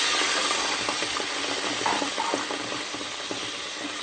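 Cold milk sizzling and bubbling in hot melted ghee in a wok: a dense hiss, loudest at first and gradually dying down. A few light taps and scrapes come from a wooden spatula stirring.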